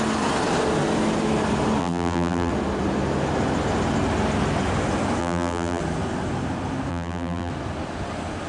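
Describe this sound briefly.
NSW TrainLink Hunter railcar, a diesel multiple unit, running past close by.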